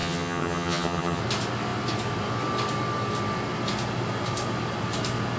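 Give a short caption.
Automated laboratory robot running inside its enclosure.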